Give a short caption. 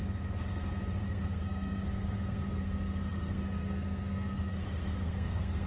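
Helicopter in flight.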